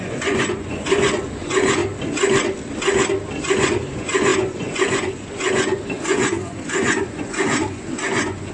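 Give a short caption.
Automatic packing machine running, wrapping small pieces in film.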